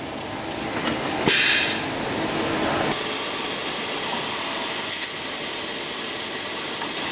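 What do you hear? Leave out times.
Automatic bar unloader on a lathe running: a steady hiss that cuts off suddenly and comes back several times.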